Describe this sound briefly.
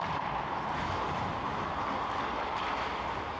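Ice hockey play on a rink.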